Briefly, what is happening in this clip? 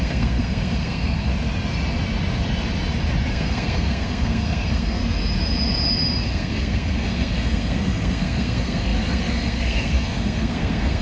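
Covered hopper cars of a freight train rolling past: a steady rumble of steel wheels on rail.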